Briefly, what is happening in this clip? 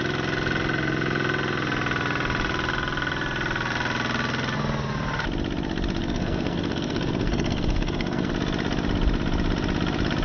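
Single-cylinder diesel engine of a two-wheel hand tractor (power tiller) running steadily under load while it pulls a loaded trailer through mud.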